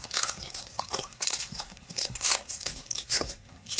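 Brown wrapping paper crinkling and rustling as hands work at a paper-wrapped parcel, in irregular crackles.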